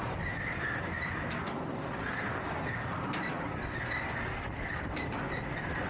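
S&S 4D Free Spin roller coaster car running along its steel track, heard from on board: a loud, steady rumble with a wavering high squeal and a few sharp clicks.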